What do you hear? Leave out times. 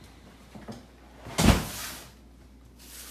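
Plastic litter box and scoop being handled: scattered knocks and clatters.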